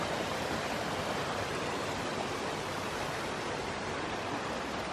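Small rocky stream rushing over stones and little cascades, a steady, even rush of water.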